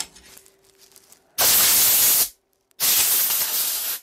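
Two loud hissing blasts from a pressurised jet on the cleaned SU carburettor parts, the first about a second long and the second a little longer, with a third starting at the very end.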